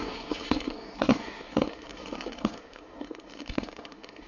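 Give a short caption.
New Year's fireworks: rockets and firecrackers going off, many sharp bangs at irregular intervals, some in quick runs, with hissing and crackling between.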